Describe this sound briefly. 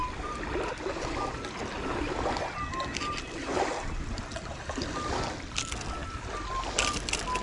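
Small waves lapping and splashing at the water's edge, with scattered sharp clicks as pliers and a fish grip work a topwater lure's hooks out of a caught fish's mouth.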